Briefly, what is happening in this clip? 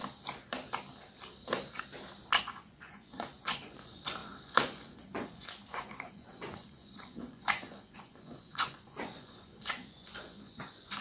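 A person biting and chewing cooked chicken pieces.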